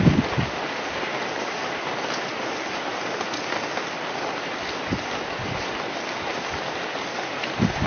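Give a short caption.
Light rain pattering on a truck camper, a steady hiss of many small drop hits.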